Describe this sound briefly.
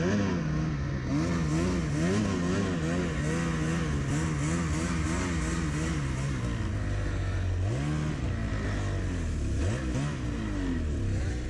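Two-stroke mountain snowmobile engine revving up and down again and again as the throttle is worked through deep powder.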